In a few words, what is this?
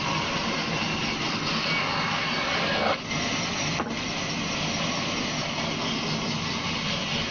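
band saw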